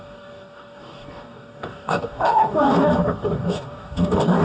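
Stock Jeep Wrangler JL Rubicon's underside scraping and grinding on rock as it crawls down a boulder step, in two loud rough stretches starting about two seconds in.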